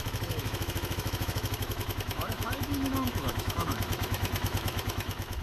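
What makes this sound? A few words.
motorcycle engine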